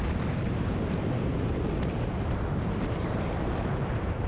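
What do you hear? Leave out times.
Wind buffeting the microphone of a camera mounted on a moving BMW F800 motorcycle, loud and unsteady, with the bike's engine and road noise underneath.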